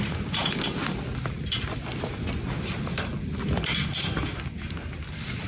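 Rustling and handling noise with scattered light clicks and knocks, the sharpest two close together about three and a half seconds in, over a low steady rumble.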